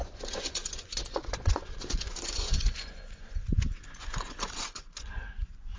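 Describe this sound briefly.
Climbing rack of cams and carabiners jangling and clinking against each other as the climber moves, with scattered knocks throughout.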